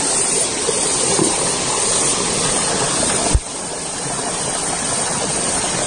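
Shallow stream water rushing and splashing over rocks in a small cascade, a steady hiss. A single sharp click a little past halfway, after which the rush is slightly quieter.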